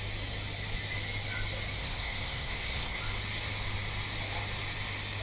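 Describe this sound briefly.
Steady high hiss while the Super IO chip's pins are reflowed with solder and flux.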